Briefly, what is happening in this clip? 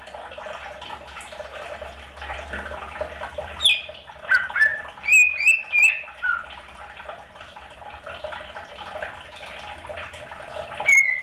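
Green leafbird (cucak ijo) singing.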